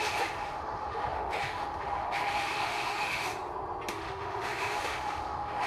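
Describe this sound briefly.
Small electric drive motor and gearbox of a Huina radio-controlled dump truck whining as it drives and turns, with the high gear noise cutting in and out as the throttle is worked.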